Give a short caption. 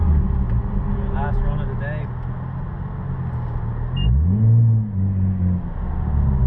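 Nissan 350Z's 3.5-litre V6 heard from inside the cabin, revving up and down repeatedly as the car is drifted round a wet cone course, with tyres skidding on the wet surface.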